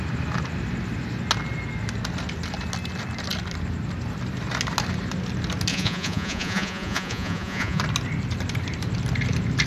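Two cats chewing dry kibble: irregular crisp crunches and clicks, close up, over a steady low hum.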